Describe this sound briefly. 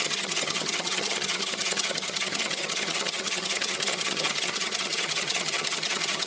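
Automatic brush tufting machine running, a rapid, even mechanical clatter as it punches bristle tufts one after another into a round toilet-brush head.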